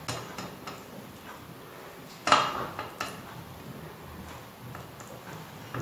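Light, scattered clicks and clinks of a metal spoon against a glass as lemon juice is scooped out of it and drizzled onto a sponge cake layer, with one sharper clink about two and a half seconds in.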